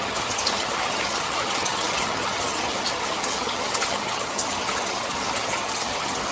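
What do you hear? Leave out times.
Steady rain falling.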